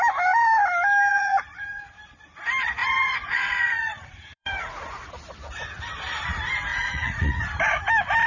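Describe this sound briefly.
Many gamefowl roosters crowing, their calls overlapping and following one another almost without a break, with some clucking.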